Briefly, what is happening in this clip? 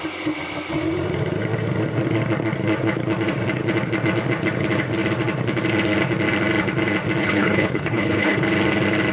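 Thermal fogging machine (pulse-jet mosquito fogger) running with a loud, steady engine drone.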